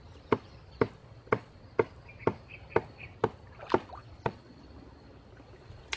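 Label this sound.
strikes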